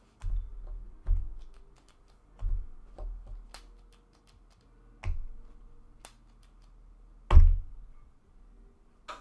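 A string of irregular dull thumps and sharp clicks, about seven in all, from things being knocked or set down on a desk close to the microphone. The loudest thump comes about three-quarters of the way through.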